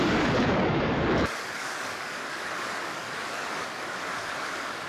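Storm noise of heavy rain and wind: loud with a strong low rumble for about the first second and a half, then cutting suddenly to a quieter, steady hiss of rain.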